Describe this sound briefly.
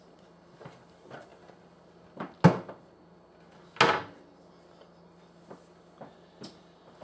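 Kitchen cupboard doors and things on the counter being handled.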